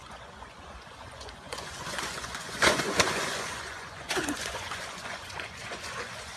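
A dog tumbling off a fallen log into a shallow creek and splashing in the water, over the steady trickle of the creek. The loudest noise comes a little before the middle.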